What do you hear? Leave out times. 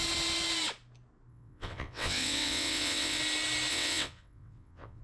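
Cordless drill/driver with a 10 mm socket spinning off the three nuts that hold a mower engine's recoil starter cover.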